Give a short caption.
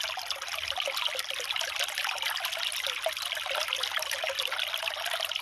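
Shallow brook trickling over stones, a steady splashing rush of water.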